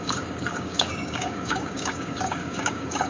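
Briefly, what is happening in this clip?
A thin stream of fuel draining from the opened drain plug of a fuel filter and splashing into a catch container. It is a steady trickle with many small irregular splash ticks.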